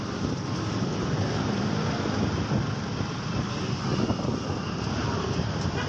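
Motorcycle engine running steadily with road and traffic noise, heard from on the bike while riding through slow city traffic.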